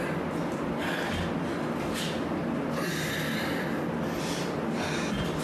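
A man breathing hard and forcefully in separate sharp breaths, a few seconds apart, from the strain of doing pull-ups.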